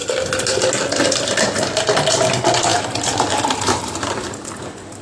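Milky drink poured in a thin stream over ice cubes in a clear plastic tumbler: the ice crackles and clinks quickly while the pouring tone rises in pitch as the tumbler fills. It tails off about four seconds in.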